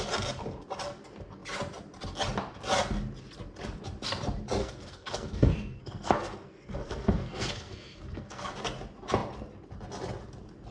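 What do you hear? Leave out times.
A rubber inner tube being pushed and worked by hand into a Vespa scooter tyre: continual irregular rubbing and rustling of rubber on rubber, with a few louder knocks.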